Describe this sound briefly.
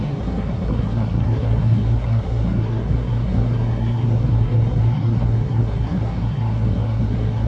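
Twin-engine Cessna 310Q's two piston engines idling.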